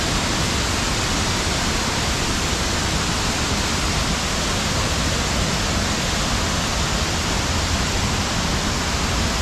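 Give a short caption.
Waterfall in rainy-season flow: heavy white water pouring over stepped rock cascades in a loud, steady rush.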